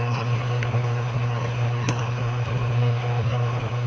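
Steady low hum of the recording setup, with a few light clicks of a computer mouse and keyboard as an administrator password dialog is confirmed; the plainest click comes about two seconds in.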